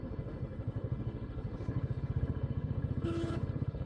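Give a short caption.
Royal Enfield Bullet 350's single-cylinder engine running at low speed with an even pulsing beat, rolling slowly in traffic.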